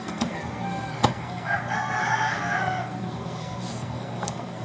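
A rooster crows once, a pitched call of about a second and a half near the middle. Light clicks come from a screwdriver working on the electric fan's plastic rear motor cover.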